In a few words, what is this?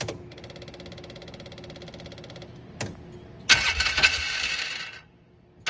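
UTV engine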